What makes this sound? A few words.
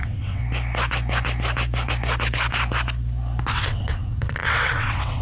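touchscreen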